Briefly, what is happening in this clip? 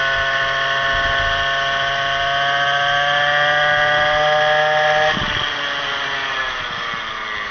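Two-stroke 52cc big-bore scooter engine revving up under throttle.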